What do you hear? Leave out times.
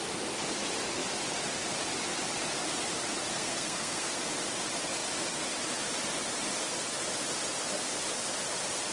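Waterfall cascading down a rocky stream bed over boulders: a steady, unbroken rush of falling and splashing water.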